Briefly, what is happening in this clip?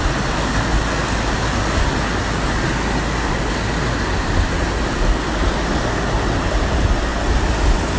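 Flash floodwater rushing down a street in a fast, turbulent flow.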